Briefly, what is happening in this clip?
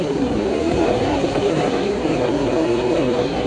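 Dirt bike engine running on a trail ride, its pitch wavering up and down as the throttle is worked.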